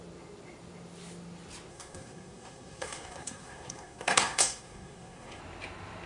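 Small clicks and knocks from painting tools handled on a work table, including a metal palette knife and paint containers. There are a few light taps, then two sharp clicks about four and a half seconds in.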